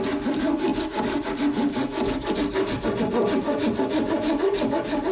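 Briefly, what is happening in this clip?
Hand saw cutting into a log of a cabin wall.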